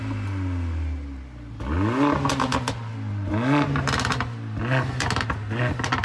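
Mercedes-AMG A45's turbocharged four-cylinder engine revved hard at standstill about five times, each rev rising in pitch and falling back with a burst of exhaust crackles and pops. The engine is still cold.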